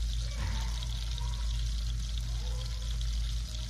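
Steady sizzling hiss from a pan of half-and-half sauce heating on the stove.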